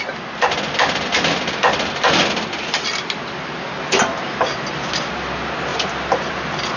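Irregular knocks of a steel cleaver on a thick round wooden chopping block as chopped meat is gathered and scooped off it, about eight knocks spread unevenly, the sharpest about two and three and a half seconds in.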